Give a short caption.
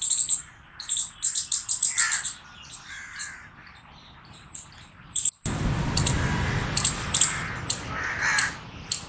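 Small striped squirrel (a chipmunk) chirping.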